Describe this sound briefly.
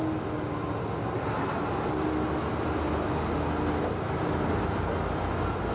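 ET122 Setsugekka diesel railcar moving off along the platform: a steady low engine hum under the rolling of its wheels, with a few light clicks.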